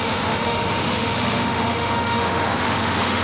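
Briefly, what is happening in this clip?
A herd of cattle on the move, making a loud, steady rumbling din.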